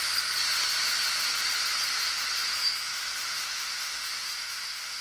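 Homemade oscillating double-acting model steam engine running fast, with a steady hiss of steam that slowly gets quieter.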